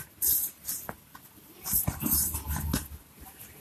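Hands kneading and pressing a stiff maida dough on a steel plate: faint, irregular rubbing and squishing with a few light clicks.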